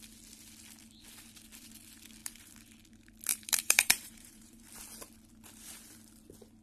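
Plastic bubble wrap crinkling as it is handled and pulled off a boxed phone, with a quick burst of several loud crackles about halfway through.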